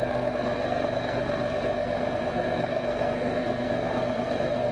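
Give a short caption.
Mini bike's small engine running steadily at cruising speed.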